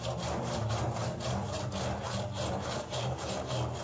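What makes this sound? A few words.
hand saw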